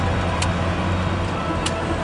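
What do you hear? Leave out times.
Armoured military vehicle running steadily on the move, a constant low engine and drivetrain hum.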